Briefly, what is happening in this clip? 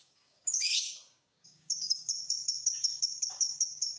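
Lovebird giving its long 'ngekek'.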